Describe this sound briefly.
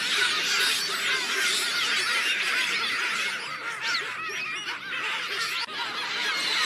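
A troop of baboons screaming and shrieking together.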